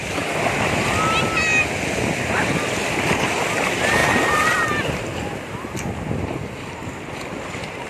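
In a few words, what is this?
ocean waves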